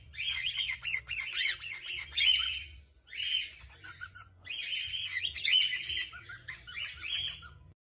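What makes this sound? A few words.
cockatiel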